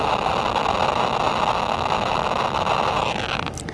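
Geiger counter (TBM-3 survey meter) clicking so fast over a uranium-oxide-glazed Fiesta ware plate that the clicks merge into a dense, steady crackle: a high count rate from the radioactive glaze. The crackle stops suddenly near the end as the counter is moved off the plate.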